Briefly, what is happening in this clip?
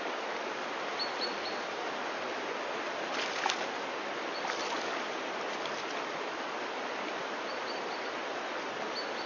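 Steady rush of a shallow stream running over stones.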